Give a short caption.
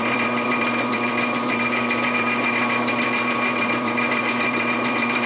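Metal lathe running steadily while a twist drill in the tailstock chuck bores into a spinning brass workpiece: a constant machine hum with a few fixed tones.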